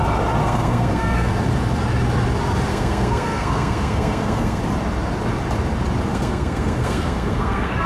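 Street traffic: vehicle engines running with a steady low rumble, with faint voices in the background.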